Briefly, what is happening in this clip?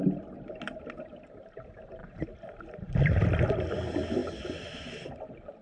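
Scuba diver breathing through a regulator, heard underwater.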